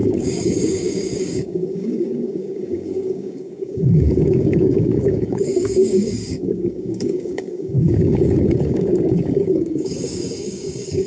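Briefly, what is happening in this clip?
Muffled sound from a camera held underwater: a snorkeler's slow breathing.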